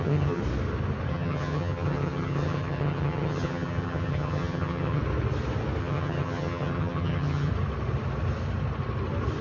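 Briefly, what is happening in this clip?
Steady low rumble of offshore drilling-rig machinery running without a break.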